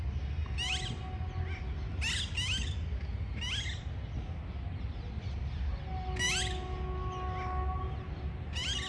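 Parrots giving short, harsh screeching calls, single or in quick pairs, every second or two, with a quieter gap through the middle, over a steady low rumble.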